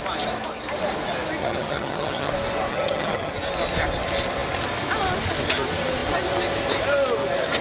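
A car engine running close by, a steady low rumble, with crowd voices over it.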